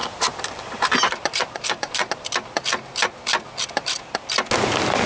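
Ratchet wrench clicking in a quick, uneven series, about five clicks a second, as the intake's mounting bolts are tightened. The clicks stop near the end.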